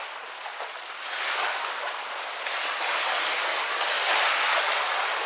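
Small waves washing onto the beach, the surf swelling and falling back every second or two.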